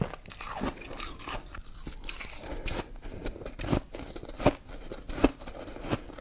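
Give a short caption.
Ice being bitten and chewed close to the microphone: shaved and refrozen ice crunching between the teeth in many quick, irregular crunches.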